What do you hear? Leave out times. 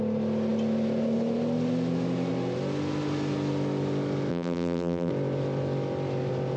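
Suzuki 300 V6 outboard opened up to full throttle.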